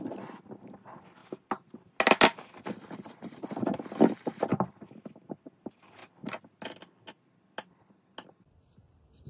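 Small metal tools and bicycle pedal parts being handled: scattered sharp clicks and clinks, with a denser stretch of rattling and scraping from about one and a half to four and a half seconds in.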